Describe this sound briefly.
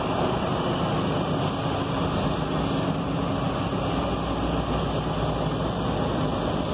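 Diesel-electric hybrid city buses running close by, a steady low engine hum.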